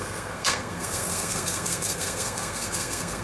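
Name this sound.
pouring sugar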